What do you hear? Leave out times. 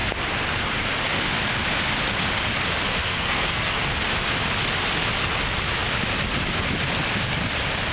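Rain-swollen storm runoff rushing and churning through a washed-out road cut, a steady rush of floodwater.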